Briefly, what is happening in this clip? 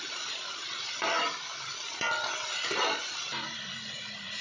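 Chopped onions, tomatoes and green chillies sizzling in hot oil in a large wok.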